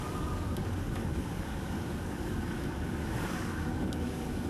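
Steady low rumble of a car driving on a wet road in heavy rain, heard from inside the cabin, with two faint clicks.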